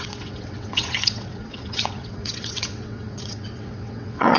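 A little water poured from a container into a pot of meat and fish: a few soft trickles and drips, then a louder burst of noise about four seconds in.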